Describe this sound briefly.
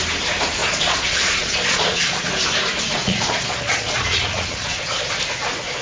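Water splashing and trickling: a steady hiss full of small drops and ticks.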